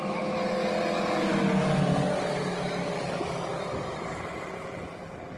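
A formation of eight radio-controlled Tomahawk Wilga scale models, each powered by a Moki five-cylinder radial engine, flying a low pass together. The combined engine drone swells to its loudest about two seconds in, drops in pitch as the aircraft go by, and fades away.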